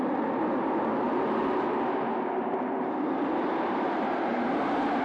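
BMW E39 540i's V8 drifting: the engine held at high revs with tyre noise, loud and steady.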